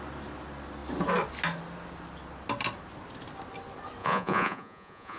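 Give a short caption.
Metal hand tools clinking and clattering against the transmission case and the workbench: a few separate sharp clinks.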